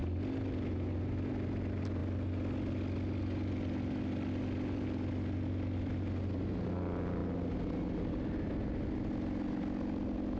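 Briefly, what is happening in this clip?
Yak-50's nine-cylinder Vedeneyev M-14P radial engine and propeller running hard in flight, heard loud from inside the cockpit with rushing air.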